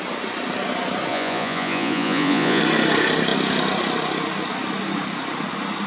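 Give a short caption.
A vehicle passing by.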